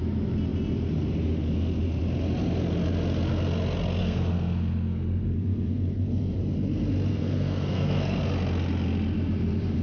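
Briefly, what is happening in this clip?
A column of Leopard 2 main battle tanks driving past, their V12 diesel engines running with a loud, steady low drone.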